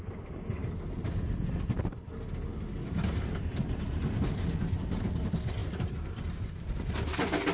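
Steel hypercoaster train running fast on its track, heard onboard: a heavy wheel rumble with rattling and clatter. Near the end a higher ringing note joins as the train reaches the brakes.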